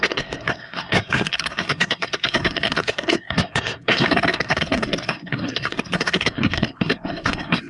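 A wooden spoon stirring a thick cream in a clay bowl, with rapid, irregular clicking and scraping of the spoon against the bowl.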